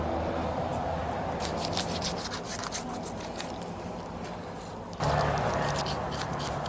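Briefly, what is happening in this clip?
Fillet knife cutting through a freshwater drum, the blade scraping and ticking in clusters as it runs along the backbone, rib bones and scales, over a steady low background hum.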